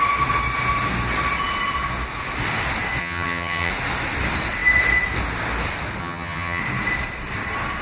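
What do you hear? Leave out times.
R46 subway car running, with steel wheels squealing against the rails in high, wavering tones that come and go over the steady low rumble of the train, heard from inside the car.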